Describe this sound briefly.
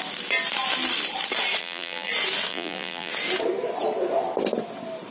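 Small fish sizzling as they fry in oil in a wok, with a metal spatula scraping and clicking against the pan as they are turned and lifted out.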